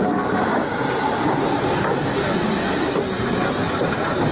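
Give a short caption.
Steam hissing steadily from SECR H class tank locomotive No. 263, close by, with scattered light metallic clanks.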